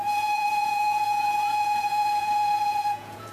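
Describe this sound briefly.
A loud whistle held at one steady pitch in long blasts.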